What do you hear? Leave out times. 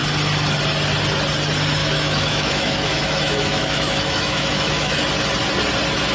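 Automatic liquid bottle filling line and its conveyor running.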